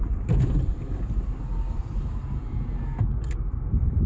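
Car driving on a dirt track, heard from inside the cabin: a steady low rumble of tyres and road noise. A knock comes about half a second in, and a sharp short click near the end.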